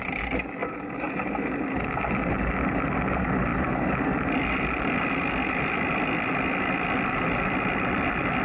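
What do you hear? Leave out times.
Steady running noise of a moving vehicle: engine, road and wind.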